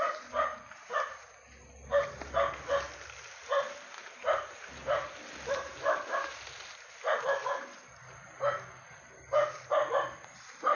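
A dog barking over and over in short runs, about two barks a second. The barking is typical, the hunter says, of a dog that has spotted a wild animal.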